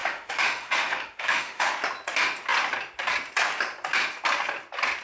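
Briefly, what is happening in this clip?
Wooden handloom being worked.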